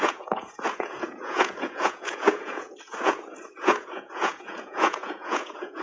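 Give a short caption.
Refrozen block ice coated in matcha powder being bitten and chewed.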